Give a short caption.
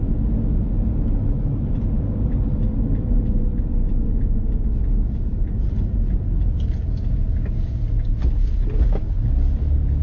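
Car driving slowly, heard from inside the cabin: a steady low rumble of engine and road noise, with a few faint clicks.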